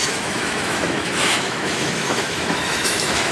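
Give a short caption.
Loaded coke hopper cars of a heavy freight train rolling past with a steady rumble of steel wheels on rail, and high, ringing wheel squeals that swell and fade several times.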